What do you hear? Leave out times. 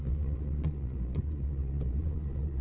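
Inside a moving taxi: a steady low rumble of road and engine noise.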